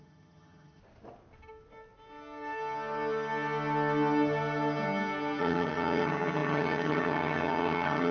Sønder Blvd., København, Denmark - Pre-concert atmosphere
Pre-concert atmosphere, KUSO amateur orchestra.
Ambiance d’avant concert. Orchestra amateur KUSO.
24 June, ~14:00